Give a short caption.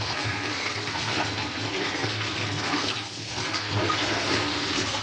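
Tap water running from a pipe into an aluminium pot and splashing over boiled wild boar meat and bones as hands rinse and turn them. It is a continuous rushing pour, with soft knocks of meat and bone against the pot.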